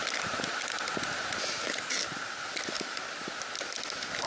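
Handling fishing tackle while re-rigging: scattered light clicks and ticks with faint rustling, over a steady outdoor hiss.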